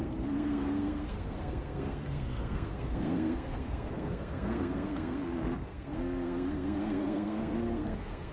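Motocross bike engine at race pace, its pitch sweeping up sharply several times as the throttle is opened and wavering as the bike crosses rough ground. It is heard from the rider's helmet-mounted camera.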